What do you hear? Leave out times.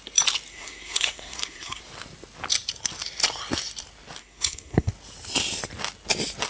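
Close-up crunching and chewing of a mouthful of sesame seeds: many small irregular crackles and sharp clicks. A ceramic spoon scrapes and knocks in a glass mug as seeds are scooped up.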